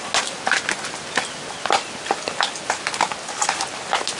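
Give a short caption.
A metal spoon clinking and scraping against a stainless-steel bowl as marinated meat is mixed.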